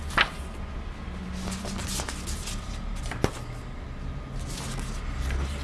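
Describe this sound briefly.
Pages of a thick paperback book being turned by hand: paper rustling and sliding.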